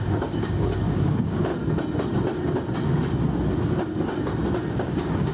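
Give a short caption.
A freight train of covered wagons passing at low speed.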